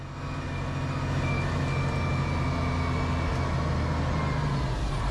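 John Deere wheel loader's diesel engine running steadily, getting louder about half a second in as it works harder to push its bucket into the snow.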